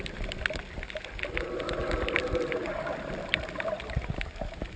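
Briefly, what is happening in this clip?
Underwater sound picked up by a submerged camera over a coral reef: a steady crackle of many small clicks.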